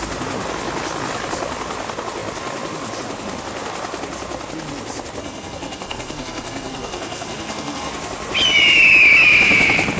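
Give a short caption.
Helicopter running overhead.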